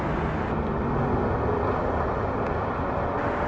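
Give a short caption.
Steady road-traffic noise, an even rumble and hiss with no distinct calls or events standing out.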